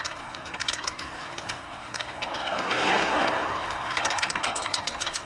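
Socket ratchet on a long extension clicking as a drive shaft flange bolt is turned: two runs of quick clicks, at the start and again near the end, with a scraping rustle between them about two and a half seconds in.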